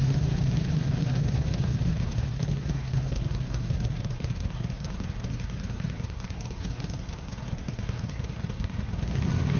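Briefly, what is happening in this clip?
Motorcycle engine running with a low, pulsing note.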